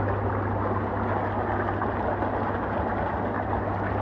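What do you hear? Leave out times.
Hot tub jets bubbling and churning the water steadily, over a steady low hum from the tub's pump or blower motor.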